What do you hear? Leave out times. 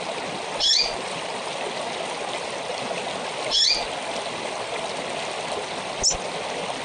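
Double-collared seedeater (coleiro) calling.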